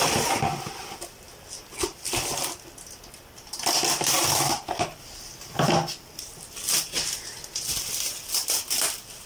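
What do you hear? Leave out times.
Plastic wrap being pulled from the roll and handled, crinkling in irregular rustling bursts with a few sharp clicks.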